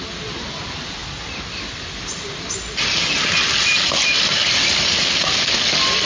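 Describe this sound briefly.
Tomatoes sizzling in oil in an aluminium pot on a camping gas stove, a metal spoon clinking and scraping against the pot as it stirs.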